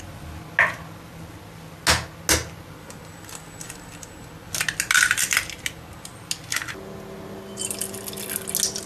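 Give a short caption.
Batter being made in a glass bowl.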